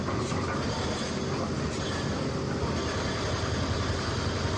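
SANY SY225 hydraulic excavator working: its diesel engine runs steadily under load while the bucket scrapes and clatters through broken rock.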